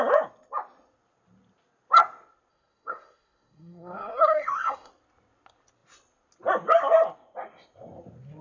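A dog barking in a string of short, separate barks, with a longer wavering yelp about halfway through.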